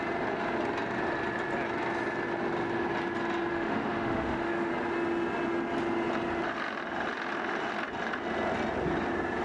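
Hydrema MX14 mobile excavator running with a steady hydraulic whine while an Engcon tiltrotator-mounted plate compactor works through wood mulch. The whine fades about six and a half seconds in and comes back near the end.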